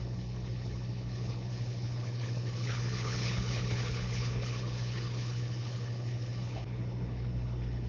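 Steady low hum of a commercial kitchen exhaust hood fan running over a gas range, with a faint hiss that swells about two and a half to three and a half seconds in.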